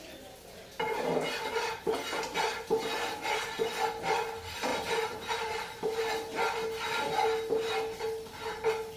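Spatula scraping and stirring in a non-stick frying pan, with sharper knocks against the pan about once a second and a steady tone underneath. It starts about a second in and dies down near the end.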